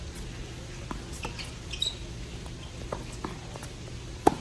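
Tennis ball hit back and forth by rackets and bouncing on a hard court: a run of separate sharp pops, the loudest and closest about four seconds in. A couple of short high squeaks from sneakers on the court come about one and a half seconds in.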